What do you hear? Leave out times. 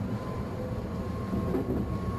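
Meitetsu Panorama Car electric train running on the rails.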